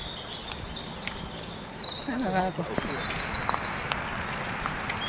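A bird calling in short, high, downward-sweeping chirps, with a fast run of about ten notes a little over two and a half seconds in.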